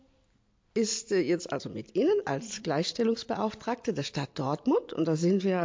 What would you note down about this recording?
we are joining Slavi as she enters the office of Maresa Feldmann in the city hall of Dortmund. Maresa Feldmann represents a city office which promotes parity for women. She introduces herself and discusses with Slavi the importance and responsibilities of her job... "women had to asked their husband if they wanted to take up a job... it's all not so long ago...", the recording was produced during a three weeks media training for women in a series of events at African Tide during the annual celebration of International Women’s Day.